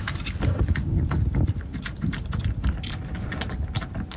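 Cat eating a treat from a shallow dish: faint, quick little clicks of chewing and licking.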